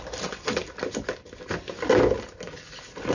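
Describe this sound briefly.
Handling noise close to the microphone: irregular clicks, taps and rustles.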